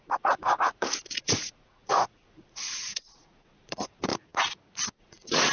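Pencil or pen drawing on paper: a run of short scratchy strokes with a few longer ones, cut to silence between strokes as if by a video call's noise gate.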